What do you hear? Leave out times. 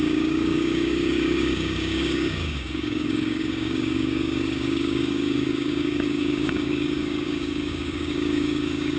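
Ducati Monster 795's air-cooled L-twin engine running under way.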